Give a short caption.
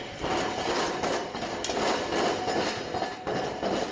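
Iyotetsu Moha 2000-type tram's wheels clattering over a railway diamond crossing.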